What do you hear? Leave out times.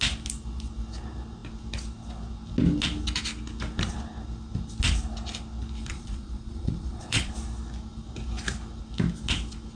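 Diamond painting drill pen tapping: sharp, irregular clicks as resin drills are picked up from the plastic tray and pressed onto the sticky canvas, with a faint steady hum behind.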